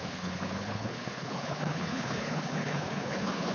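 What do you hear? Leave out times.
Land Rover Defender 90 P300's turbocharged four-cylinder petrol engine revving up and down under load as its wheels churn through deep mud and water, over a steady wash of splashing and sprayed mud.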